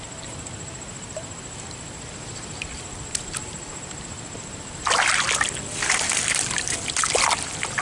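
Shallow water sloshing and splashing in a series of short bursts as hands work in it at the water's edge, starting about halfway through. The sound cuts off suddenly shortly before the end.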